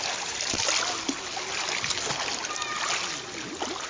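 Water splashing and sloshing right at a waterproof camera held at the surface as a child swims past, with irregular sharp clicks and pops, the loudest just under a second in.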